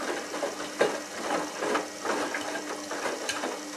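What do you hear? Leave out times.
Samsung Ecobubble WF1804WPU front-loading washing machine turning its drum during the prewash.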